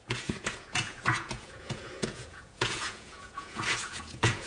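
Hands squeezing, tearing and patting soft bread dough in a metal baking tray: irregular soft squishes and pats, about a dozen.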